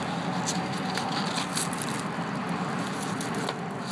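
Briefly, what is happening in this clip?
Hands sliding and smoothing a fabric holster wrap around a car sun visor: scratchy rustling and small clicks.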